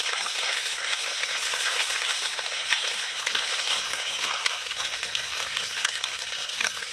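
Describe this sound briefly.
Ginger paste frying in hot coconut oil with mustard seeds and fennel in a clay pot.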